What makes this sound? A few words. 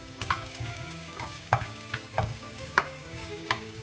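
frying pan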